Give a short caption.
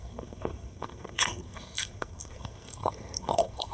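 Close-up crunching and chewing of baked clay pieces coated in a wet paste.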